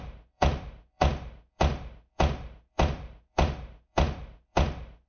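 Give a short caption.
Car door slamming shut with a solid thunk.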